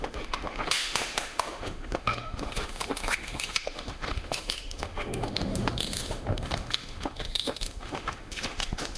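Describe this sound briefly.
Close-miked mouth sounds of chewing egg, together with the crackle and small clicks of eggshell being cracked and peeled away by fingers, dense and continuous.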